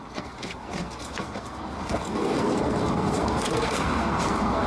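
Sliding side door of a van unlatching with a few sharp clicks, then rolling open along its track, with a louder knock partway through.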